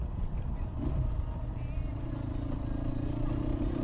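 GR7 dirt bike's engine running under way, a steady low rumble mixed with wind on the microphone. A steady droning tone joins about two seconds in and holds.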